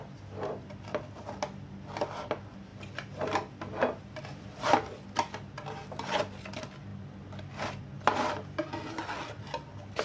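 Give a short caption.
A steel kitchen knife scraping and knocking against a stainless steel tray as pieces of coconut burfi are slid loose and lifted out, in irregular short scrapes and clicks, over a steady low hum.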